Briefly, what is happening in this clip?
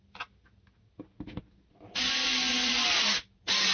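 A handheld power tool runs in two short bursts.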